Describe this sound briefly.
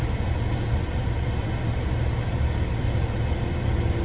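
Steady low rumble inside a car cabin.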